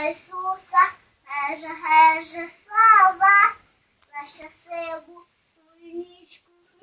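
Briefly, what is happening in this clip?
A little girl singing a Christmas carol (koliadka) alone in a high child's voice, in short phrases with breaths between them.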